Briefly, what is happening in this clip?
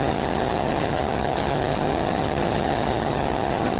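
Steady, unbroken rush of river water pouring through a spillway.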